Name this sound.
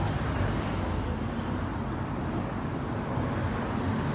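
road traffic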